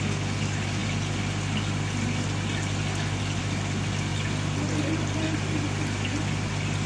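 Aquarium filter pump running steadily, a constant low hum under an even hiss of moving water.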